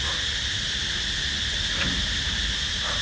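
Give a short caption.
Steady high-pitched insect drone, unbroken throughout, over a low background rumble.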